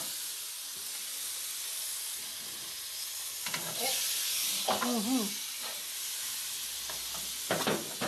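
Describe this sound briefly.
Tofu strips, pork and leeks sizzling in a hot wok while a metal spatula stirs and scrapes them, clacking against the pan again and again.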